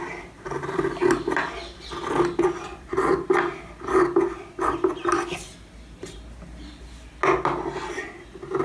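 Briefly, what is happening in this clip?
Tailor's scissors cutting through blouse fabric on a table.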